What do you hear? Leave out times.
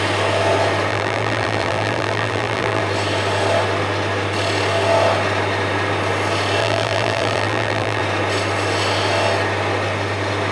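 Wood lathe running with a steady low hum while a pointed turning tool is pressed into the spinning wooden cylinder in short cuts, scraping as it cuts thin ring grooves.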